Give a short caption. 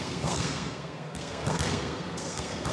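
A volleyball being struck and knocked about during a rally, several sharp thuds ringing out in a large echoing hall.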